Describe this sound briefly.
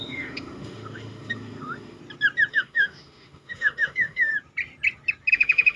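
Cingcoang singing.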